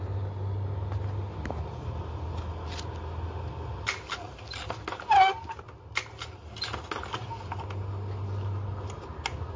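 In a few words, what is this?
slide projector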